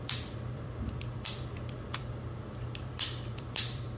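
Atlas bipod with a freshly installed SlapJax pivot worked by hand to check that it moves freely: four sharp metal clicks, with fainter ticks between.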